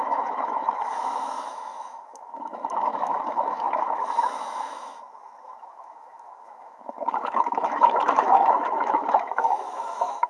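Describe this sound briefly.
A scuba diver breathing through a regulator underwater.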